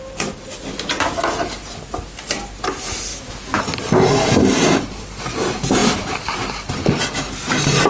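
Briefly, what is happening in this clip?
Light knocks and rubbing of wooden panels being handled.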